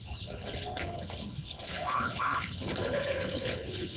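Birds calling, with two short honking calls about halfway through, over light rustling and clicking as a cast net is picked through by hand.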